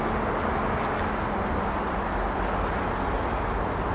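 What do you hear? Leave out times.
Silence.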